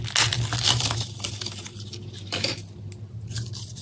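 Plastic blister packaging of a laptop RAM module being opened and handled. It crinkles, with a sharp snap about a third of a second in and lighter crackles and rustles after.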